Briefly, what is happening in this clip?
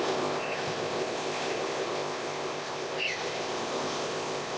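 Small waves breaking and washing up over shingle at the water's edge, a steady surf hiss with some wind on the microphone.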